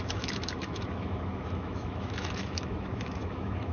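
Biting into and chewing a burger, with crackling clicks from the paper wrapper and the bite, in two short clusters. Under them is a steady low hum in the car cabin.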